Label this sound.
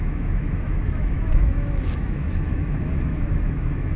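car interior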